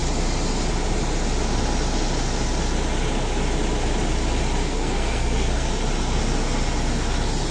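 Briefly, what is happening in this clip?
Wind buffeting the microphone on an open ship's deck, with sea wash, over a steady low hum from the ship's engines.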